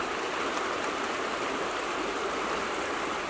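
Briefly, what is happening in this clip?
Shallow river flowing over rocks: a steady rushing of water.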